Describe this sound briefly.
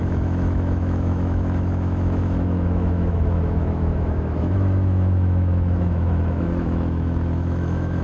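Crossfire Korak 125cc motorcycle engine running at steady high revs, heard from the rider's seat.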